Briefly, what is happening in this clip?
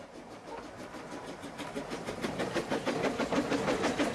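Narrow-gauge steam locomotive pulling a train past close by.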